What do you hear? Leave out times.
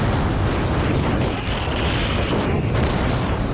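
Loud, steady wind rushing over an action camera's microphone during a downhill ski run, with skis scraping and hissing over packed snow.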